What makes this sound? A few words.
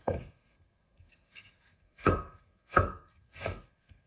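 cleaver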